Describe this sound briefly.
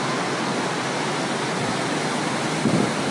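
Steady hiss of small waves breaking and washing up the beach.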